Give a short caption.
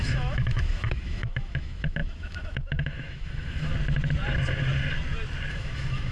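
A Robalo motorboat running hard through rough chop.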